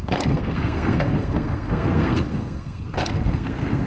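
Wind rushing over the microphone and the rumble of a Stevens E-Inception e-mountain bike riding down a rough bikepark trail. A few sharp clacks come through, the loudest about half a second in and about three seconds in.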